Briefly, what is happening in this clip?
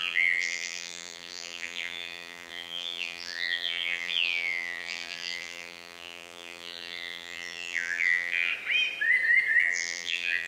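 Forest birdsong: several birds chirping and whistling in many short falling notes.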